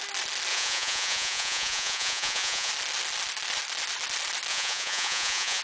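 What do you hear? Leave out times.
Dominator "Bucket of Fireworks" ground fountain burning, with a dense steady crackle of sparks.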